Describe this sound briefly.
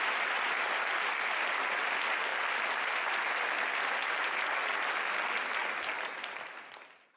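Audience applauding, starting at once and holding steady.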